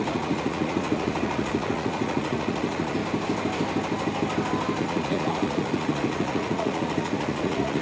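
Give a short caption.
Sawmill engine running at a steady idle, with an even pulsing note.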